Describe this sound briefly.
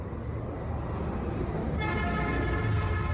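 Low, steady rumble of passing road traffic.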